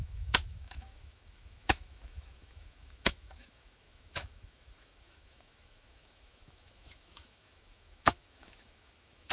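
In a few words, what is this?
wood chopping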